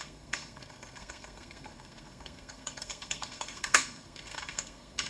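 Typing on a computer keyboard: a few scattered keystrokes, then a quicker run of keys about three seconds in, with one harder key strike near four seconds.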